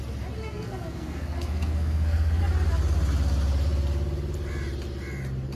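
A motor vehicle's engine running close by, a steady low hum that swells for about two seconds in the middle and then eases off. Voices talk underneath it.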